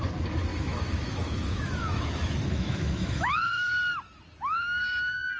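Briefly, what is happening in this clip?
Loud rushing water and low rumble of a river-rapids raft ride.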